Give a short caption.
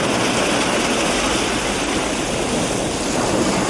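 Wind gusting against the microphone.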